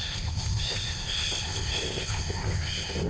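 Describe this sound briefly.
A long-tailed macaque eating a ripe mango close to the microphone.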